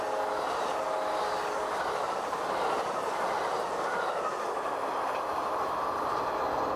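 Amtrak Superliner passenger cars running past at speed: a steady rush of wheel and rail noise with the clatter of wheels on the track.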